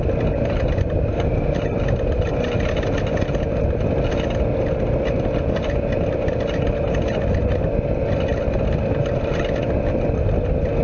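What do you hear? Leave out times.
Off-road race vehicle's engine running steadily at speed, heard from inside the cockpit.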